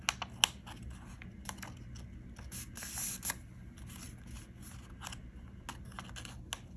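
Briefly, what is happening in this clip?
Printed paper rustling and crinkling in short bursts as hands fold, pleat and crease narrow strips.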